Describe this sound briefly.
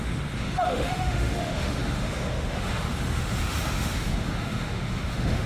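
Outdoor street ambience: a steady low rumble of traffic with wind on the microphone.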